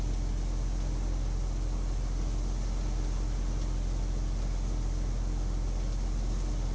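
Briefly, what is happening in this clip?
New Holland Model 60 forage blower and the tractor powering it running steadily under load, as a John Deere 716A wagon's beaters feed chopped corn silage into the blower hopper.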